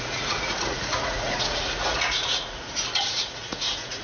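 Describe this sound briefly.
Scraping and rustling as lifting cables and boots shift across asphalt roof shingles.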